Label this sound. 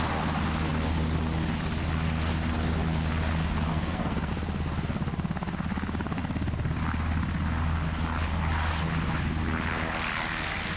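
helicopter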